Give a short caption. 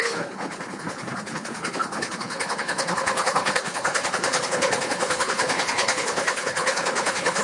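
A miniature 7¼-inch gauge steam train runs along with a rapid, even rhythmic clatter.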